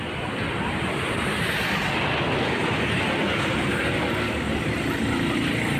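Steady city street noise from road traffic on the bridge, with people's voices in the crowd; it grows louder toward the end.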